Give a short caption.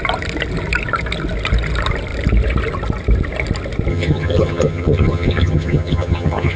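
Underwater sound heard through a camera housing: a muffled low rumble with many irregular clicks and crackles.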